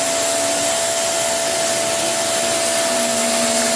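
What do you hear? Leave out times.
Ryobi 1600 PSI electric pressure washer running, a steady motor hum under the hiss of the water jet on concrete.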